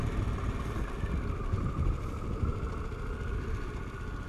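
2023 Harley-Davidson Pan America Special's 1250 cc V-twin running at road speed, heard from the rider's seat as a steady low rumble mixed with wind noise on the microphone.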